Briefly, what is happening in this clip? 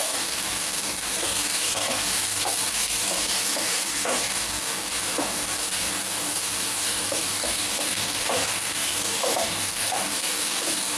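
Chopped tomatoes, onions and drumstick pieces sizzling in oil in a frying pan while a spatula stirs them, with many small scraping clicks.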